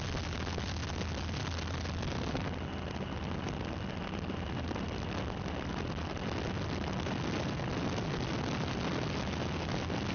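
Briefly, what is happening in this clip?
Kolb Firefly ultralight aircraft's engine and propeller running steadily in flight, with wind rushing over the microphone.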